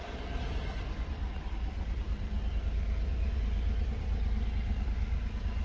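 1991 Honda Acty kei truck's three-cylinder engine idling, a steady low rumble heard from inside the cab.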